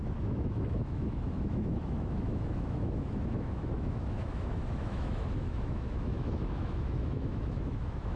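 Steady wind rushing over the microphone of a camera mounted on a moving car, mixed with tyre noise on a wet road.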